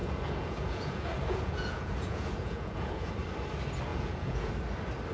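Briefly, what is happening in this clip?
Freight train's boxcars rolling past over a level crossing: a steady, unbroken noise of steel wheels running on the rails.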